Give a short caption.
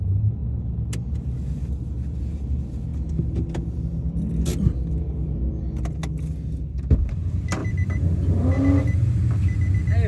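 Car driving on a wet road, heard from inside the cabin: a steady low engine and tyre rumble.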